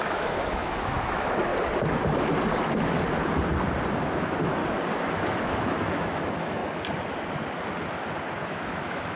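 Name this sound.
river water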